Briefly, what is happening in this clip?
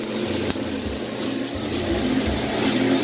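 Salmon fillets sizzling in hot oil in a cast-iron pan, the sizzle flaring up as fillets are laid in.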